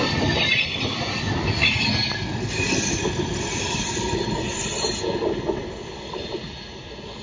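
Wheels of a passenger train's LHB coaches running over the rails as the last coach passes close and pulls away, with a high-pitched squeal in the middle. The rumble fades over the last couple of seconds as the train recedes.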